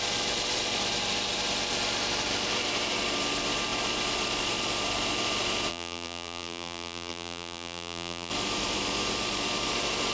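Belt grinder running with a fairly fresh Norax engineered abrasive belt, a steel knife blade held against it at the platen: a steady grinding hiss over the motor's hum.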